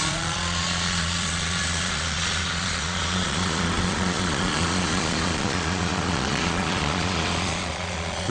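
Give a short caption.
Aerolite 103 ultralight's engine and propeller running at a steady hum.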